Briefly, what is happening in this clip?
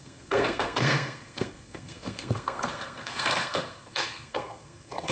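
Hard plastic clicks and knocks from a food processor being assembled, with the lid and feed-tube pusher set in place and locked on. There are about half a dozen separate sharp knocks, and the motor is not yet running.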